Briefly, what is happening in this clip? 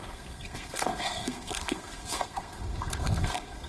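Water splashing and dripping as a wet cast net is hauled up and gathered by hand by someone wading in a pond.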